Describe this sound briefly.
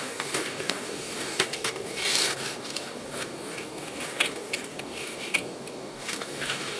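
Irregular crunching, snapping and rustling from handwork in the snow: a knife cutting and snapping thin dry twigs, with footsteps in deep snow and clothing rustling.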